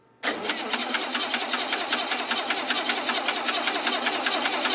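Gasoline engine of a Lincoln SA-200 welder being cranked over by its starter, a steady, rapid, even churning that starts suddenly about half a second in and never catches. The engine has spark but still won't run.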